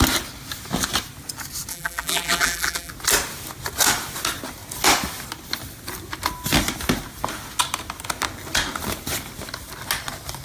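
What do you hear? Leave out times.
Plastic-and-metal clicks and snaps of a Sony Walkman cassette player being handled: its cassette door and transport keys.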